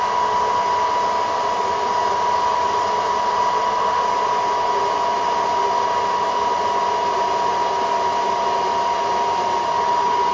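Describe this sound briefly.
Hot-air blower running steadily, a constant rush of air with a high whine, warming the back glass of a phone to soften its adhesive before it is opened.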